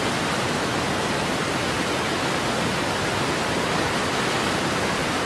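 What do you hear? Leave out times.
Steady, even rushing noise of a waterfall, unchanging throughout, with no other sound over it.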